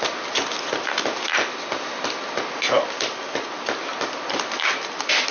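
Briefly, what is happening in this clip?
Trading cards being handled on playmats: irregular soft clicks, taps and rustles as cards are picked up, slid and set down.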